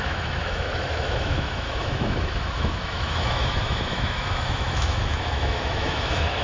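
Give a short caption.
Wind buffeting the microphone of a camera on a moving bicycle: a steady low rumble, with a few brief clicks scattered through.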